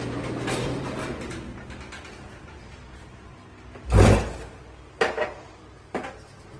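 A door being pushed open, with a heavy thump about four seconds in and a few lighter knocks just after.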